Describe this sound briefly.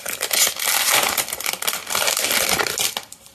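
Plastic wrapper of a basketball trading card pack crinkling and tearing as it is opened and the cards are pulled out.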